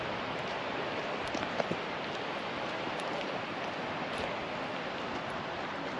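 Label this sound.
ambient noise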